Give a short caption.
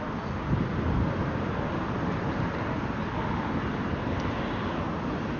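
Steady low rumbling outdoor background noise on a camera microphone.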